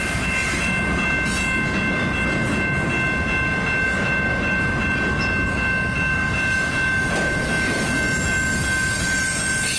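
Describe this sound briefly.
Canadian Pacific double-stack intermodal freight train rolling past.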